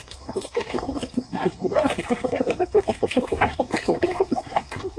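A flock of chickens clucking as they feed, many short clucks coming thick and fast and getting busier from about one and a half seconds in.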